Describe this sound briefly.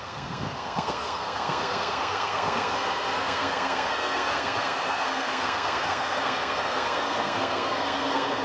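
Belgian locomotive-hauled passenger train running past on the rails.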